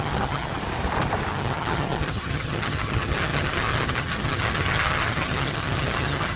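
Wind buffeting the microphone, with small waves washing up on the sand.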